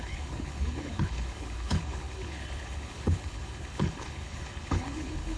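Long-handled garden tool striking into soil about six times, each a short dull knock, as the ground is broken up by hand.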